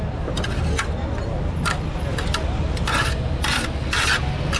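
A series of short, irregular scrapes, some lasting about a quarter of a second, over a steady low street din with faint distant voices.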